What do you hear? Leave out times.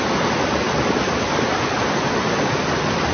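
Mountain stream swollen by heavy rain, flowing fast and roaring: a steady, even rush of water with no breaks or changes.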